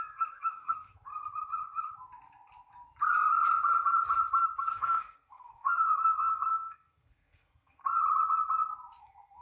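Zebra dove (perkutut) cooing: about five phrases of rapid, soft, fluttering coos, some phrases dropping to a lower closing note.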